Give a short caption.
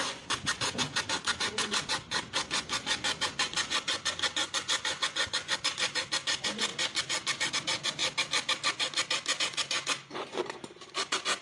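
Saw file rasping across the teeth of a hand saw clamped in a vise, sharpening it.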